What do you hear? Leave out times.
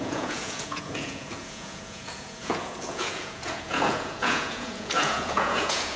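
Indistinct voices echoing in a large hall, with a few knocks and clatter.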